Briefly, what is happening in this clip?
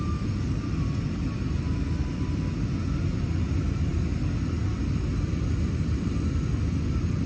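Steady low rumble of engine and airflow noise inside the cabin of an Airbus A321-200 airliner during its descent, with a faint wavering whine over it through the first part.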